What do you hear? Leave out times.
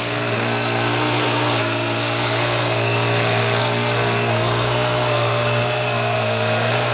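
Small Honda GX35 single-cylinder four-stroke engine of a mini garden tiller running steadily, its pitch wavering slightly.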